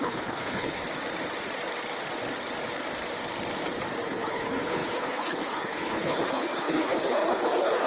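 Steady riding noise of a Yamaha YPJ-TC electric-assist bicycle on asphalt, tyres and air rushing past, with a faint steady hum through the middle and one brief click about five and a half seconds in.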